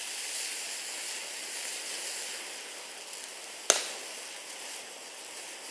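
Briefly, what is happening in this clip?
About a kilogram of thermite burning fiercely in a cast iron skillet.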